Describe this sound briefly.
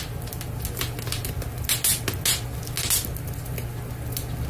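Wood fire crackling, with irregular sharp pops and snaps, some much louder than others, over a steady low hum.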